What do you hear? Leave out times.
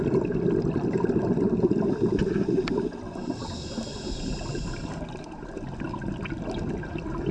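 Scuba diver breathing through a regulator underwater.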